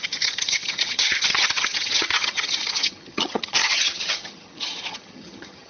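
Foil wrapper of a 2012 Topps Finest football card pack being torn open and crinkled by hand. The crinkling runs for about three seconds, with a shorter burst about four seconds in.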